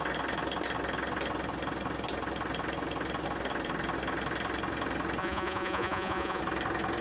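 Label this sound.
truck engine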